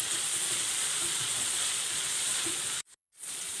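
Onions and chillies sizzling steadily in hot oil in a metal kadai as they are stirred with a wooden spatula. The sound cuts out briefly about three seconds in.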